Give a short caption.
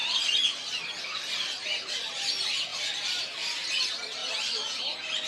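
A dense chorus of many caged birds chirping and squawking at once, with overlapping high, short chirps and squeals and no break.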